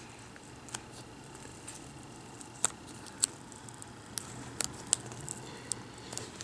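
Fingertips peeling adhesive tape off a laptop LCD panel's video cable connector: faint, scattered small clicks and crackles.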